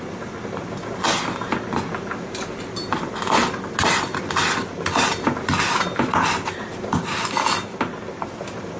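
Kitchen knife chopping small green herbs on a wooden cutting board: irregular sharp knocks of the blade on the board, starting about a second in and stopping near the end.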